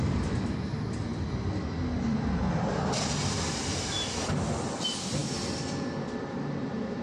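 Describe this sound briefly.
Cabin sound of a moving VMZ-5298.01 trolleybus: the electric traction drive whines in steady tones over road and body rumble.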